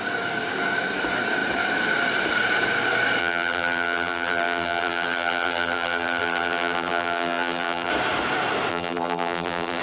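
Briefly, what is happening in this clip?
JR East E233-7000 series electric train pulling away, its motors whining upward in pitch as it gathers speed.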